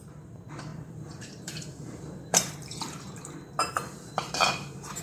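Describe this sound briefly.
A few sharp clinks and knocks of a mixer-grinder jar being handled, with dripping and sloshing water as the jar is rinsed out.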